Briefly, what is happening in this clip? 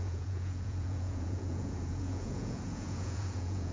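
A rescue vessel's engines drone steadily and loudly at speed, under a hiss of wind and of spray thrown up as the hull drives through the waves.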